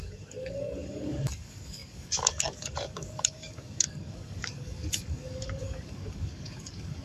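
Steady low road and engine rumble heard from inside a moving car's cabin, with scattered light ticks now and then.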